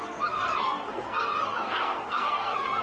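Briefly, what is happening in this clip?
A seabird colony: many gulls calling over one another in a dense, continuous chorus of short cries.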